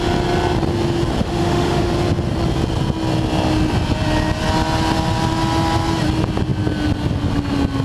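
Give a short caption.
Kawasaki ZX-10R's inline-four engine heard from on board with wind noise over the microphone.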